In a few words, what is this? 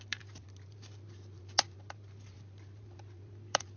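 wooden puzzle pieces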